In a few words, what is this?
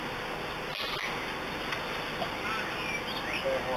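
cricket ball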